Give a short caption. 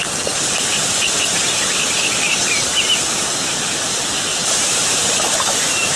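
Outdoor ambience: steady wind hiss.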